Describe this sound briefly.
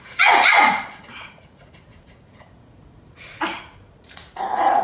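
Chihuahua barking at a Hexbug toy.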